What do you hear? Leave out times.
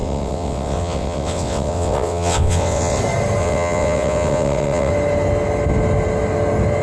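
Caterpillar 120M motor grader's diesel engine running steadily, heard from the operator's cab.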